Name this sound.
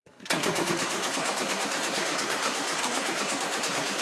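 machine gun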